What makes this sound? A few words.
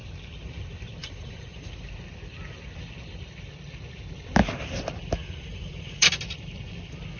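fishing rod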